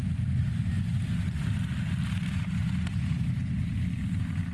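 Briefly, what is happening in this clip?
Steady low rumble of a moving vehicle: engine and road noise.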